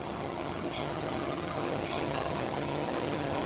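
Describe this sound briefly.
Steady rushing noise of a commercial gas stove burner under a large aluminium pot of spiced water at the boil.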